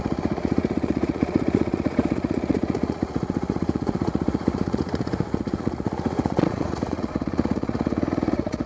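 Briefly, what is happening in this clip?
Dirt bike engine running at low trail speed, the throttle opening and closing.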